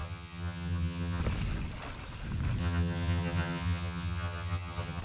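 Mountain bike riding down a wet, muddy dirt trail: tyres on mud and loose ground, with the bike rattling and clicking over bumps above a steady low rumble.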